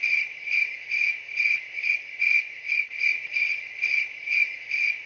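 A cricket chirping in a steady rhythm, a little over two chirps a second, on one high note.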